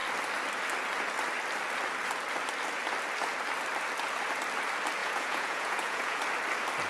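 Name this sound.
applause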